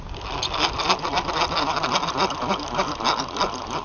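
Conventional revolving-spool fishing reel being cranked to wind in line, a steady fast mechanical whirr of rapid ticks.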